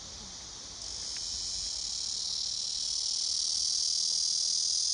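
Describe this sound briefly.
Blackish cicada (Cryptotympana atrata) singing: one continuous high, hissing buzz.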